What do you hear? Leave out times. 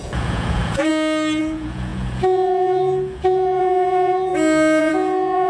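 Several British trains sounding two-tone horns, with short blasts alternating high and low notes, cut one after another. Between the horn blasts is the rumble of trains running through the station.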